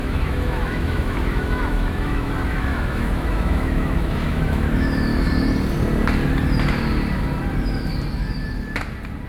Xining S. Rd., Wanhua Dist., Taipei City - The side of the road
The side of the road, Traffic Noise, Pedestrian, Binaural recordings, Sony PCM D50 + Soundman OKM II, ( Sound and Taiwan - Taiwan SoundMap project / SoundMap20121115-12 )
Taipei City, Taiwan, 15 November 2012